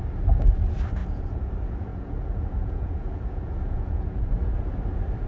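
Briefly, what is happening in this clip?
Road and engine noise inside a moving car's cabin: a steady low rumble.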